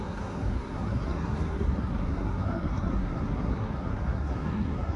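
Street ambience: a steady low rumble of road traffic that cuts off suddenly near the end.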